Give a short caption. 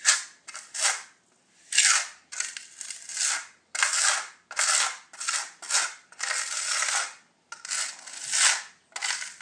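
Steel trowel scraping across a concrete pool wall as hydraulic cement is spread and smoothed over crack-repair staples: many short scrapes in quick succession.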